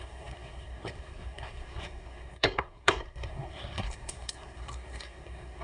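Close-up chewing of a mouthful of cheesy carne asada fries, with small wet mouth clicks. Two sharp clicks stand out about two and a half to three seconds in, from handling a small plastic sauce cup and its lid.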